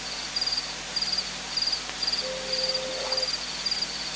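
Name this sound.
cricket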